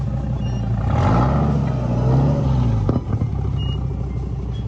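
A car engine idling with a steady low pulse, revved once about a second in, its pitch rising and then falling back to idle about two seconds later.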